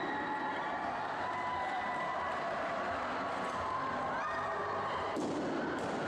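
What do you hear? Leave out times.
Balloons popping one after another: about ten sharp bangs at irregular intervals as they are burst by being sat on. Underneath runs a crowd shouting and cheering.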